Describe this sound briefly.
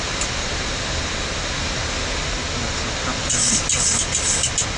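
Steady flight-deck noise of a Boeing 737-8 MAX on approach: an even rush with a low hum underneath.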